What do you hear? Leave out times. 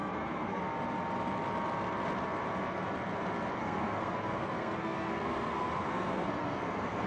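Audi R8 V10 Plus's 5.2-litre V10 at full throttle from a launch-control start, revving up through first to seventh gear. The pitch climbs steadily and drops suddenly at each of six upshifts, which come further apart as speed builds.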